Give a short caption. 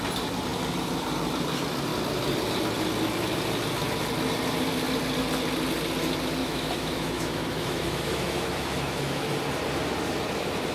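Kiha 20 diesel railcar heard from inside the passenger cabin.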